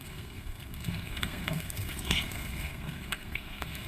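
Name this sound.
water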